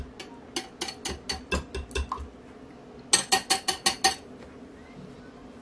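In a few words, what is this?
whisk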